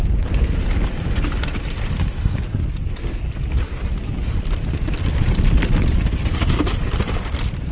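Downhill mountain bike running fast down a dirt trail: steady wind rush on the microphone, with tyres on loose dirt and frequent short clicks and rattles from the bike over bumps.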